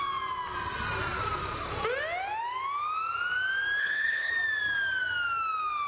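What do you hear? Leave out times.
Fire truck siren wailing: after the last of a fast yelp it falls slowly.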